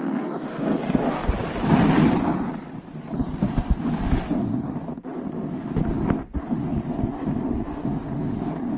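Wind buffeting an action camera's microphone during a downhill run, over the hiss and scrape of a board or skis on groomed snow, which swells about one and a half seconds in and again around three and a half seconds in.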